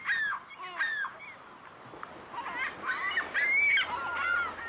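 A flock of birds calling, with many short honking calls overlapping, loudest about three and a half seconds in.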